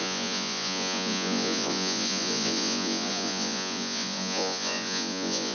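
N scale model trains running on the layout track: a steady rolling hiss with occasional small clicks from the wheels, the sharpest about two seconds in.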